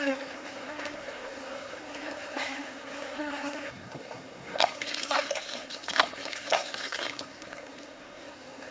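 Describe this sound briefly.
Steady buzzing of insects in the background, with sharp splashes and water sloshing as a small squid is rinsed and cleaned by hand in a stream.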